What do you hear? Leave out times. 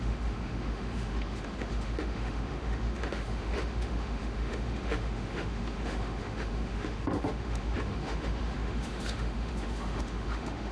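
Scattered light clicks and knocks from handling a stainless refrigerator door panel.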